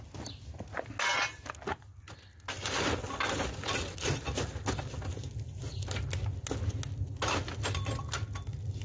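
A steel poker stirring burning coals inside a metal firebox: a run of clinks, scrapes and knocks of metal on coal and sheet steel, with one sharp knock a little under one and a half seconds in. A steady low rumble runs underneath.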